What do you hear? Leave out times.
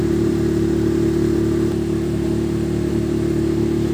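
Motorboat engine heard from on board, running steadily under way.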